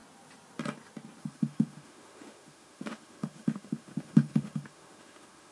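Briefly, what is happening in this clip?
Fingers patting and pressing soft play dough into a triangle on a wooden tabletop: irregular soft taps and light knocks in short clusters with brief pauses between them.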